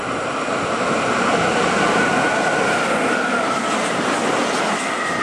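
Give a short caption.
Electric freight train of a DB Cargo locomotive and container flat wagons passing at speed. The rushing noise builds as it approaches and peaks with a steady high whine as the locomotive goes by.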